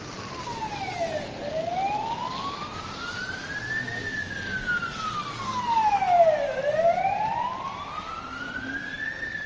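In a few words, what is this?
siren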